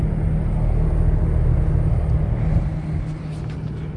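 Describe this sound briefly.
Mitsubishi Electric mini-split heat pump outdoor unit running with a steady low hum.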